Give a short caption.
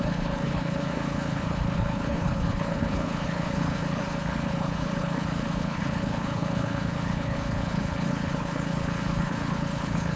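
A small engine running steadily at constant speed, a continuous even drone.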